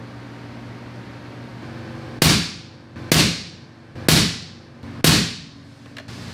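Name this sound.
rifle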